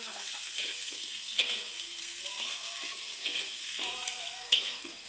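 Metal slotted spatula scraping and stirring eggplant through chili balado paste in a steel wok, with the paste sizzling. The scrapes come roughly once a second.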